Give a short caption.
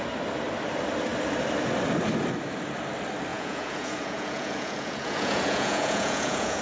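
Portuguese Railways diesel multiple unit pulling out of the station.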